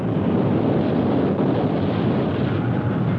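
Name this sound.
tornado wind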